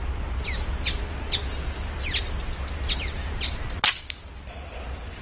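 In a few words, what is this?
air rifle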